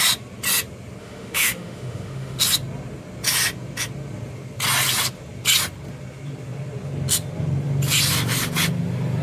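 Aerosol carburetor cleaner sprayed through a thin straw nozzle into the jets and passages of a motorcycle carburetor, in about a dozen short hissing bursts, one of them held about half a second a little past the middle.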